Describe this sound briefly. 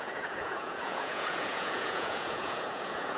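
Small wind-driven waves lapping at the water's edge.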